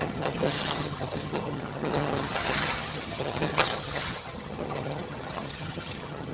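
Wind buffeting the microphone over choppy lake water slapping against a small boat's hull, with a brief thump about three and a half seconds in.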